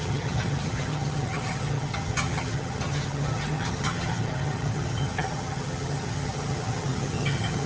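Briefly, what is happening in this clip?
Food sizzling on a teppanyaki griddle, with metal spatulas clicking and scraping against the hot plate every so often, over a steady low hum.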